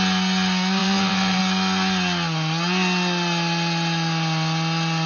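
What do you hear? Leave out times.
Chainsaw on a chainsaw mill cutting a slab lengthwise through a log, the engine held at full throttle under load.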